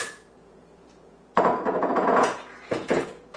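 Clatter at a stand mixer as softened cream cheese goes into its steel bowl: a sharp knock, then about a second of scraping and knocking of a bowl and utensil against the metal bowl, and two more knocks a little later.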